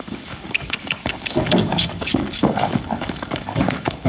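Hooves of an Arabian-Saddlebred cross mare trotting on gravel under a rider: a quick, uneven run of sharp clops.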